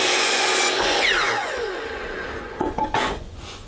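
DeWalt compound miter saw cutting through a pine 2x4. About a second in the trigger is released and the blade spins down with a falling whine; a few short knocks follow near the end.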